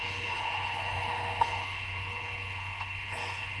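Steady hum and whine of an open PC running with an old Seagate ST-4038 MFM hard drive spinning, several constant tones held throughout. A single short click about one and a half seconds in.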